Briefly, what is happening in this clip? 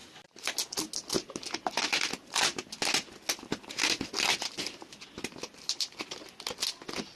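Scissors snipping through a plastic courier mailer while hands crinkle and pull at the plastic.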